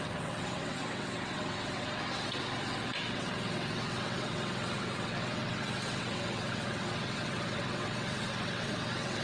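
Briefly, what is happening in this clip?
Small engine-driven pressure washer running steadily, with the hiss of its spray jet hitting the floor, and a few sharp clicks or knocks.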